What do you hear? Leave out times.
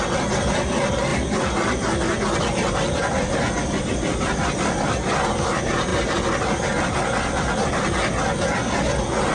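Hair dryer blowing on its high-fan, cool setting: a steady rushing of air with a rough, fluttering texture that starts and stops abruptly.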